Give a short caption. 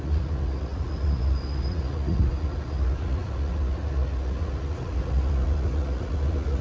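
A new MBTA Orange Line subway car slowing to a stop at a station platform.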